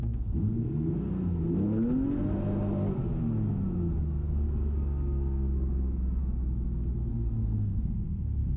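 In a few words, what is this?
car engine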